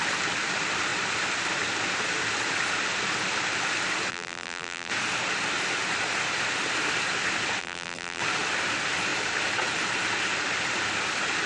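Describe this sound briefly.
Shallow stream flowing steadily over rocks, an even rushing of water.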